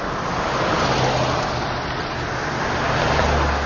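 Steady rumbling noise that swells and fades, with a low hum that grows stronger near the end.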